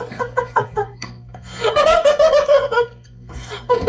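A woman laughing helplessly in fits: a quick run of short giggles, then a long high-pitched peal of laughter about two seconds in, and another short burst near the end.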